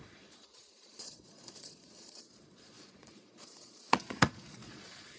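Plastic shrink-wrap crinkling as it is peeled off a DVD box set, with two sharp plastic clicks about three and a half seconds in, a third of a second apart.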